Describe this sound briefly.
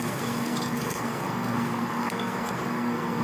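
Small finches feeding at a wire-caged tube feeder: many scattered light clicks and taps of beaks and claws on the metal cage and seed, with a few faint high chirps and a steady low hum underneath.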